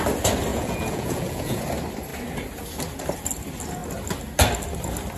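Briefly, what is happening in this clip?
Passengers and their luggage shuffling through a bus doorway.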